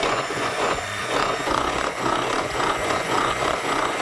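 Electric hand mixer running at a steady high speed with a constant whine, its beaters churning double cream and icing sugar as it whips towards soft peaks.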